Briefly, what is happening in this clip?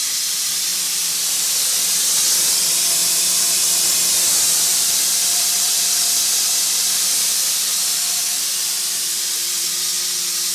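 Steam boiler's pop-off (safety) valve blowing off steam in a loud, steady hiss, the sign that the boiler has reached its 100 psi relief setting. A faint low hum comes and goes underneath.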